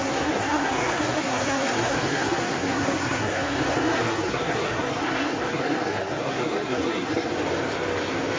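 Several dirt Super Late Model race cars racing around a dirt oval, their V8 engines overlapping in a loud, steady roar.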